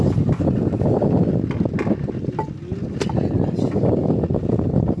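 Wind buffeting the microphone on an open fishing boat, a loud rough rumble, with a few sharp knocks on the deck and hull.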